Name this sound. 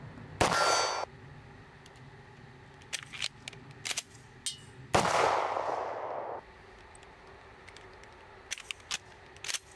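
handgun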